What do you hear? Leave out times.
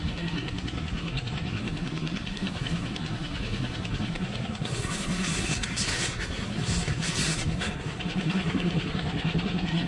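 Steady low rumble.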